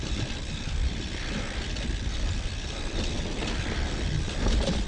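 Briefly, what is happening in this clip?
Mountain bike rolling over a rough, stony dirt trail, heard from a handlebar-mounted camera.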